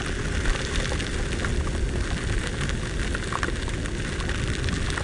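Wind buffeting and heavy rain hitting a helmet-mounted microphone on a scooter riding through a downpour: a steady low rumble with a wet hiss and scattered raindrop ticks.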